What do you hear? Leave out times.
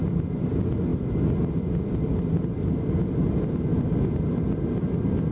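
Steady cabin roar of an Embraer E190 airliner's twin turbofan engines and airflow, heard from inside the passenger cabin, deep and even.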